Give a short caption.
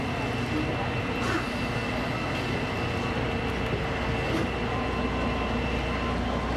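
Semi-truck diesel engine running steadily as the rig is manoeuvred, with people talking nearby.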